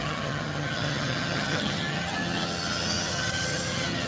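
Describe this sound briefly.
Off-road vehicle's engine revving hard and dropping back, over and over, about a dozen rises and falls in pitch.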